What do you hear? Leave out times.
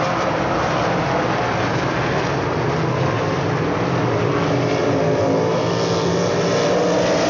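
A field of USAC Silver Crown race cars' engines running laps around a dirt oval, many engine notes overlapping and rising and falling as cars pass.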